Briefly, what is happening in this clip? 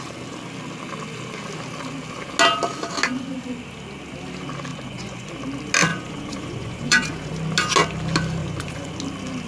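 Metal ladle stirring pork and kidney in a metal pot, with several sharp clinks and scrapes as it strikes the pot, over a faint steady simmer.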